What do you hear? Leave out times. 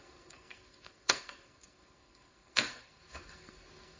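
About four sharp plastic clicks and knocks as connector plugs are pulled by hand from a Tesla battery module's balancing circuit board.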